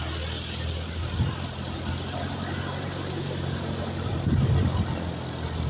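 Steady drone of the radial engines of two Boeing PT-17 Stearman biplanes in the distance, heard as a low hum of several even tones. Brief low buffets come about a second in and again near four and a half seconds in.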